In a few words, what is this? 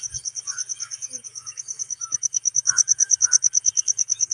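insect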